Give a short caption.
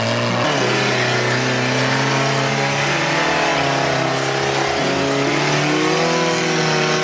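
Off-road trial vehicles' engines revving up and down as they crawl through deep mud.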